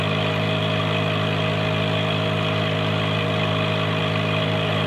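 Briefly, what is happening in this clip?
Aquarium air pump humming steadily, with the air stone's stream of bubbles fizzing in the water.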